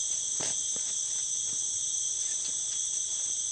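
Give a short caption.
Loud, steady, high-pitched chorus of insects.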